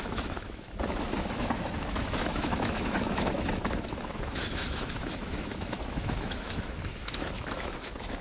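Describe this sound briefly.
Mountain bike riding down a dirt forest trail: continuous rumble and rattle of tyres rolling over dirt, roots and leaves, with wind buffeting the microphone and scattered sharp knocks from bumps.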